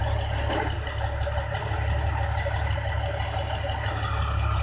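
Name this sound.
combine harvester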